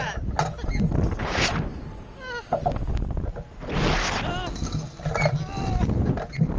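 Wind buffeting the microphone of a camera on a tumbling slingshot ride, a constant heavy rumble, with the riders shrieking and laughing over it; the loudest, highest shriek comes about three and a half seconds in.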